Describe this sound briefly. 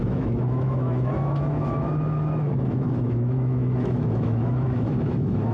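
Rally car engine heard from inside the cabin, driven hard.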